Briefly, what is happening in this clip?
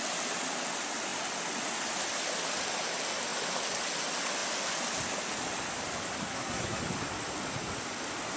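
River water rushing through rocky rapids and white water: a steady, even rush.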